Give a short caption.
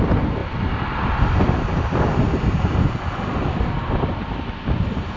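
Wind buffeting the microphone of a Teverun Fighter Supreme 7260R electric scooter riding along a road, with car traffic alongside.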